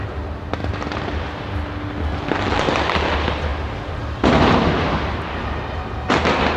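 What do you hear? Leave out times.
Fireworks display.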